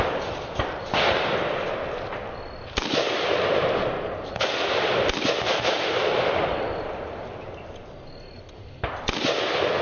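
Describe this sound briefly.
Rapid semi-automatic fire from AR-style carbines in quick strings, each shot echoing, with short pauses between strings. Occasional metallic pings of steel targets being hit.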